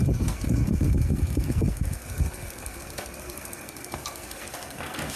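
Hampton Bay Gazebo Plus 52-inch ceiling fan running on high, its blade draft buffeting the microphone in gusty low rumbles. The rumbles stop a little under two and a half seconds in, leaving the fan's quieter steady whir.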